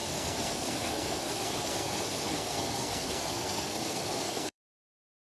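Waterfall spilling over a stepped rock face into a pool: a steady rush of falling water that cuts off suddenly near the end.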